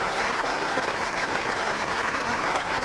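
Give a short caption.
Applause from a chamber full of legislators, greeting an oath of office just sworn.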